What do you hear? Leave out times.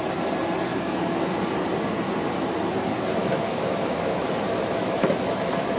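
Steady cabin drone of a Cessna 208B Caravan's PT6A turboprop engine and propeller running on the ground, heard from inside the cockpit.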